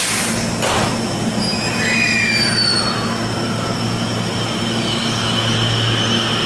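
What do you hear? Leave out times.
JR 521 series electric train standing at a platform with a steady electrical hum.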